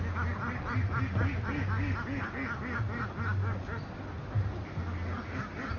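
Ducks quacking in a fast, continuing run of calls, several a second, easing briefly about four and a half seconds in before picking up again.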